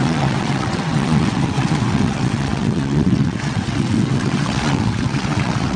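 Wind blowing across the microphone as a steady, gusty low rumble, with waves washing against shoreline rocks.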